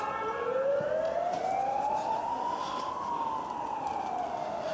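Emergency-vehicle siren wailing: its pitch climbs slowly for about three seconds, then slowly falls.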